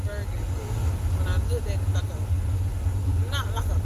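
Steady low rumble of a car's engine and road noise heard inside the cabin, with a faint voice in the background.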